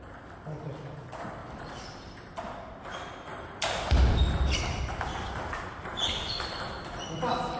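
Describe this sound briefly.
Table tennis ball clicking back and forth between rubber bats and the table in rallies.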